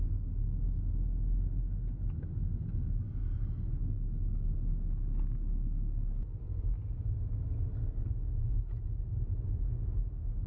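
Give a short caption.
Car driving along a road, its engine and tyre rumble heard from inside the cabin as a steady low drone. A few light clicks come through it.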